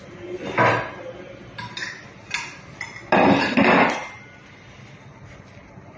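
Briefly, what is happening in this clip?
Kitchenware knocking and clattering: a ceramic plate set down on the counter and a glass mixing bowl and spatula knocking against it. There are several separate knocks.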